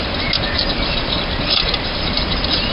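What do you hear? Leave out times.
European hedgehog feeding close to the microphone: faint, scattered clicks of chewing and lapping.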